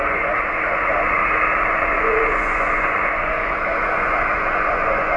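Homebrew BITX (Bixen) HF SSB transceiver receiving on the 40 m band: a steady rushing hiss of band noise through the speaker, squeezed into the narrow voice passband, with faint garbled traces under it. A brief tone sounds about two seconds in.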